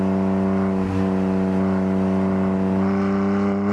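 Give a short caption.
BMW M3's twin-turbo inline-six running hard on a track lap.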